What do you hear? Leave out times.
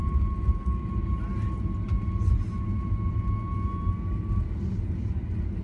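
Boeing 737-800 rolling out on the runway after touchdown, heard inside the cabin: a steady low rumble from the wheels and airframe.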